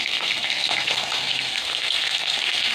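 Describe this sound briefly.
Pieces of aar catfish frying in hot oil in an aluminium wok, a steady sizzle. Sharp clinks and scrapes of a steel spatula against the wok come through it as the pieces are turned and lifted out.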